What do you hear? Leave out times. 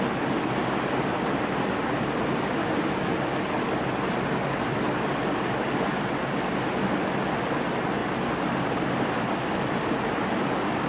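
Whitewater pouring over a steep creek drop: a steady, unbroken rush of water.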